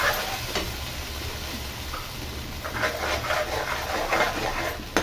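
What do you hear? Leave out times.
Creamy cashew-paneer paste sizzling loudly as it is poured into hot oil in a kadhai.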